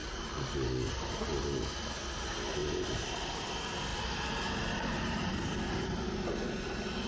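Robot vacuum cleaner running on a tile floor: a steady whir of its suction fan and brushes.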